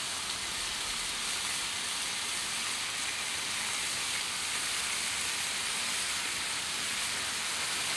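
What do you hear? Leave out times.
Raw bacon strips sizzling on the hot steel plate of a Blackstone propane griddle: a steady frying hiss that grows gradually louder as more strips are laid down.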